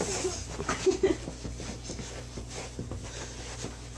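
A toddler crawling on carpet: faint rustling and scuffing, with two short vocal sounds from the child about a second in.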